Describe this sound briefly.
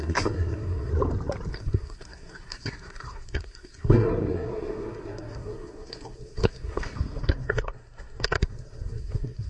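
Water noise.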